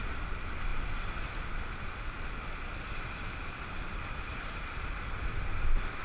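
Whitewater rapids rushing steadily past an inflatable raft, with an uneven low rumble of wind on the microphone that swells briefly about six seconds in.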